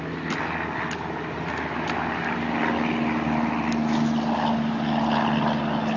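Distant engine drone: a steady hum that comes in about two and a half seconds in and grows a little louder, with a few light taps.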